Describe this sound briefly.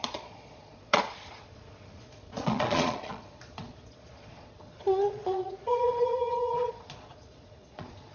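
Ricotta cheese being spooned from its tub into a mixing bowl: a run of light knocks and taps of spoon against tub and bowl, with a short scrape.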